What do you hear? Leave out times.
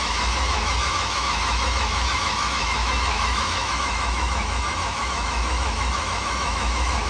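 LS V8 engine swapped into a Nissan S14 going steadily on its first start attempt, run without coolant.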